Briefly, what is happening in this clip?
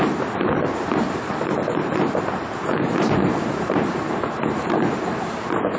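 Distant fireworks display.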